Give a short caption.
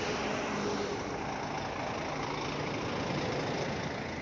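Road traffic dominated by a large vehicle's engine running close by, with a steady low engine tone.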